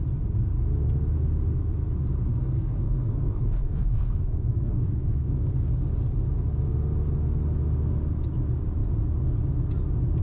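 Steady low rumble of a car's engine and tyres on the road, heard from inside the cabin while driving, with a few faint ticks.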